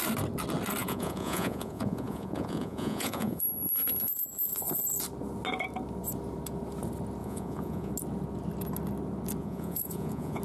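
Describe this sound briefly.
Coins clinking into a drink vending machine.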